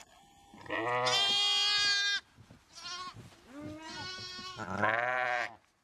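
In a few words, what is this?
lamb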